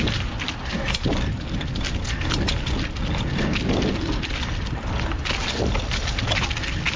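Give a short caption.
Mountain bike riding over rough trail, recorded from a handlebar-mounted GoPro: heavy wind rumble on the microphone with a constant crackle of clicks and knocks from the tyres and bike over the ground.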